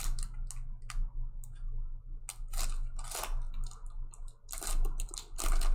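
Trading cards and foil pack wrappers being handled at close range: a run of crisp clicks, snaps and rustles, busiest around the middle and again near the end, over a steady low hum.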